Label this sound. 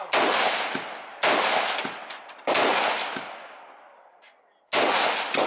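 rifle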